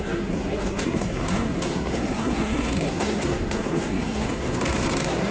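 Juki industrial sewing machine running over a steady mechanical hum of workshop machinery, with scattered light clicks and a louder stretch about four and a half seconds in.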